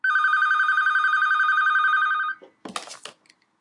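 A telephone ringing with a fast warbling trill for about two seconds, then a short clatter as the handset is picked up.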